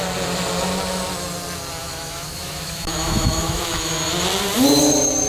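Quadcopter with four Multistar 2213 980kv brushless motors spinning 9x4.7-inch props on a 4S battery: a steady motor-and-propeller hum whose pitch shifts with throttle, stepping up in pitch and getting louder about five seconds in.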